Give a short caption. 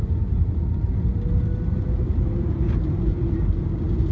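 Jet airliner touching down and rolling out, heard from inside the cabin over the wing.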